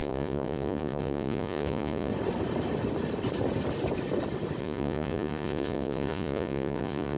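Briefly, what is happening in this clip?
Passenger train coaches running along the track, heard from on board the moving train: a steady rumble of wheels on rails with frequent short clicks and clatter.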